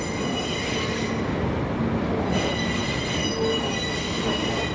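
Steel train wheels squealing against the rails on a curve as a DE10 diesel-hydraulic locomotive slowly hauls rail cars, the high ringing squeal coming in two stretches, the second longer. Underneath runs the low rumble of the locomotive's diesel engine.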